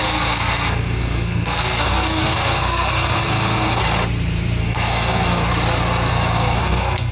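Electric side-mirror motor of a 1984 Alfa Romeo GTV6 running as the joystick tilts the mirror glass, in four spells of a second or two each with short pauses between. The motor was seized before and now works again after being cleaned of rust and wasp debris with electrical parts cleaner.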